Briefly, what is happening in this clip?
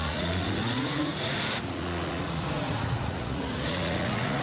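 Police motorcycle engine revving up and dropping back over and over, its pitch climbing in several short runs: hard bursts of acceleration between tight corners.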